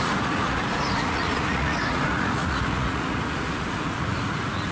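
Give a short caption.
Distant diesel-hauled freight train rumbling as it moves away, slowly fading, with a few faint bird chirps.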